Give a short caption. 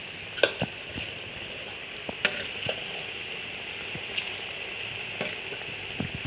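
Gram-flour batter pakoras sizzling steadily as they deep-fry in hot oil in an iron karahi.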